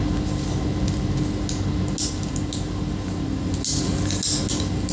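Several small sharp clicks and taps, the first about two seconds in and a cluster of four near the end, as multimeter probes and fingers handle an M.2 SSD circuit board, over a steady low hum.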